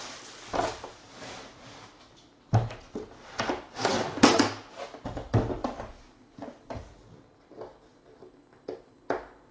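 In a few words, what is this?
card case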